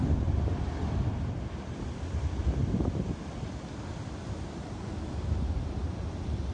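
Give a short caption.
Sea waves surging and breaking against a rocky shore, with wind buffeting the microphone.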